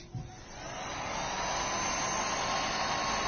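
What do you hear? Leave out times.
Electric heat gun switched on with a click, its fan coming up to speed and running steadily with a high whine as it blows hot air over wet resin.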